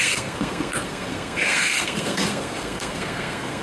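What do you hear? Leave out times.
Olfa hook-blade plastic cutter scribing planking grooves into plastic card along a steel rule.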